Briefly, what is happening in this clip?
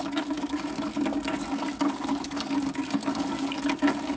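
Water running steadily through a newly installed carbon filter cartridge and pouring into a bucket, flushing the new cartridge before use.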